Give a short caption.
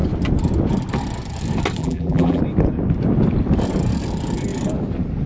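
Big-game conventional fishing reel being cranked to wind in line on a hooked yellowfin tuna, with scattered sharp clicks from the reel, over wind buffeting the microphone.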